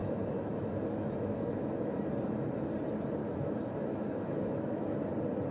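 Steady road noise of a car driving at speed, heard from inside the cabin: an even rumble of tyres and engine.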